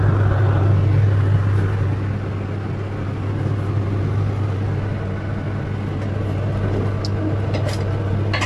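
Spring onion stalks sizzling steadily in oil in a frying pan, over a constant low hum, with a couple of sharp clicks near the end.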